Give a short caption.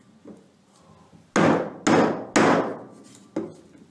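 A hammer strikes a wooden block to drive a new bearing race into an NP205 transfer case idler cluster gear.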